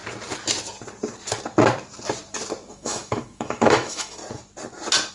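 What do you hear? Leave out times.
Crinkling, scraping and irregular clicks from a new voice coil and its card shims being worked by hand into the magnet gap of an 18-inch bass speaker.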